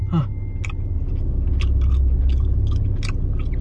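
A person chewing a small pink candy, with scattered short wet mouth clicks, over a steady low hum.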